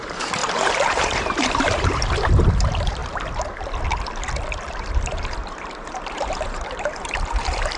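River current flowing and splashing close by, a steady rush with small crackling splashes and a brief low rumble about two and a half seconds in.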